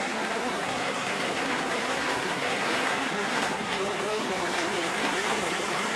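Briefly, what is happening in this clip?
Cummins diesel engine running steadily inside the cab of a 1930 Moore Speedcrane, with the crane's drums and gear train rattling as they turn.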